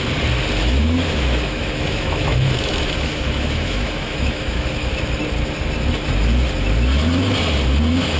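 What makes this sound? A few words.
car engine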